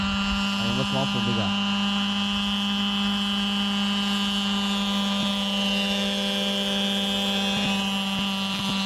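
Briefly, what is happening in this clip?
Unmanned radio-controlled crop-spraying helicopter hovering, its engine and rotor making a steady drone at one unchanging pitch.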